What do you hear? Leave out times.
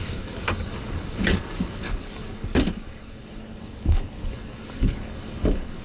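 Heat pump air handler's blower running with a steady low hum; the technician judges it to be turning awfully slow. Scattered knocks and clunks of sheet-metal panels and tools being handled sound over it.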